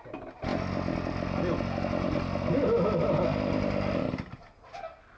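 Small two-stroke brush-cutter engine running for about four seconds on its newly fitted carburetor, started with a cordless drill, then cutting out.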